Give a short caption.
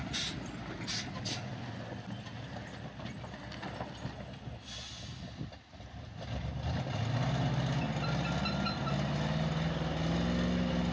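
Heavy six-wheel-drive army truck engines (ZIL-131 and Ural type) labouring off-road, the engine note rising and falling as they pull through snow and mud.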